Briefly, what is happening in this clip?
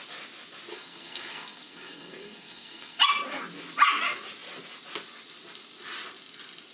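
Kitchen knife sawing through a white loaf on a plastic cutting board, a steady scraping of crust and crumb.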